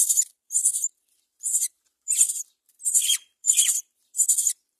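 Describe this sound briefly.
Myna nestlings' begging calls.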